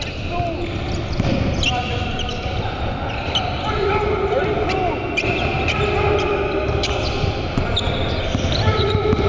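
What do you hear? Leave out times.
Basketball dribbled and bouncing on a hardwood gym floor in repeated sharp knocks, with many short squeaks of sneakers on the court. Players' voices call out throughout, echoing in the large gym.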